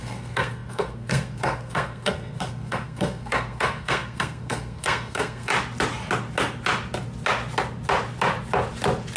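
A metal spoon chopping seasoned avocado halves in a plastic container. Each stroke lands as a sharp tap, about three a second, starting about half a second in.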